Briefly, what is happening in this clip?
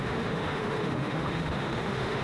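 Wind buffeting a phone microphone.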